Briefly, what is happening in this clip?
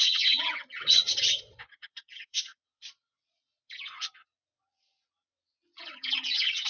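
A flock of budgerigars chattering and chirping in bursts.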